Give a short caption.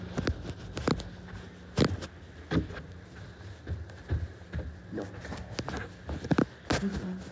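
Phone being handled and carried: irregular sharp knocks and rubbing on the microphone, about eight loud ones spread through, over a faint steady low hum.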